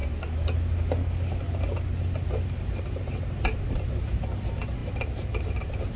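A few light, sharp clicks and taps from hands handling the plastic foot and cover of a roof-rack crossbar, heard over a low, steady rumble.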